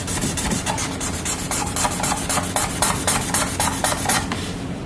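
Marker tip hatching back and forth on paper, a quick rubbing scratch at several strokes a second that stops about four and a half seconds in.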